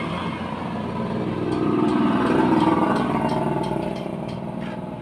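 A motorcycle engine passing by, growing louder to a peak about two and a half seconds in and then fading, its pitch dropping after the peak.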